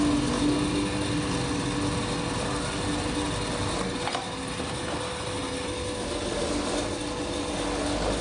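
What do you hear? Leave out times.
Electric hollow-chisel mortising machine running: a steady motor hum.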